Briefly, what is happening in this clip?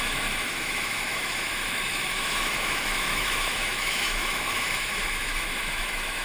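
Whitewater rapids rushing steadily around a kayak, swelling and easing as the boat runs through.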